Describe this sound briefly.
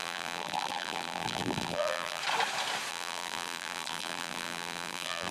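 Heil Python automated side-loader arm on a Peterbilt 320 garbage truck picking up a trash cart: the hydraulic arm grabs, lifts, dumps and sets down the cart with a series of clanks and knocks.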